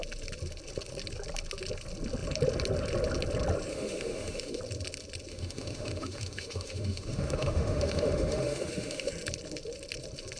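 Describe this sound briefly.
Scuba diver's regulator breathing heard underwater through the camera housing.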